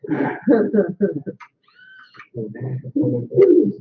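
Men laughing in a room, in choppy voiced spells with a short pause in the middle, from an old video recording.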